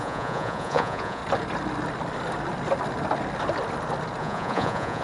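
Choppy lake water lapping against the hull of a small aluminum jon boat as it bobs and drifts, with a few short slaps of water at irregular moments.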